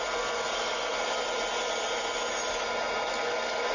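Steady, even hiss of workshop machinery as a wood lathe spins a large bowl.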